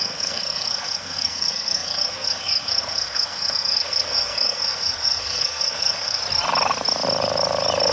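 Insects chirring in a steady pulsing trill, with a chorus of frogs croaking in from about six and a half seconds in, briefly breaking off and starting again near the end.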